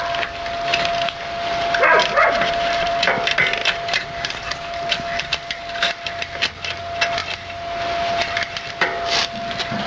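Newly fitted bicycle chain running over the rear sprockets and derailleur of a 21-speed drivetrain as the crank is turned, with irregular clicking and rattling. The chain is being test-run after its quick link was fitted.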